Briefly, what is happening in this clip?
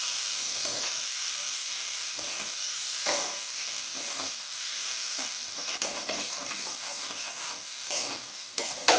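Mutton pieces and fat sizzling in hot fried spice paste in a metal kadai, stirred and scraped with a metal spatula.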